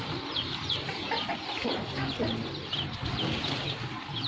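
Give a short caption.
Small birds chirping continuously.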